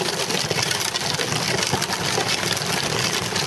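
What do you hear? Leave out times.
Worn front tyre of a child's bicycle rolling over gritty asphalt, heard close up: a steady gritty crackle full of small clicks and knocks.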